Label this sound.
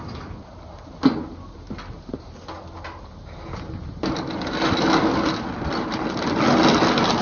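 dolly wheels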